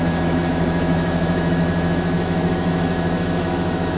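A steady, low mechanical drone with an even hum, unchanging throughout.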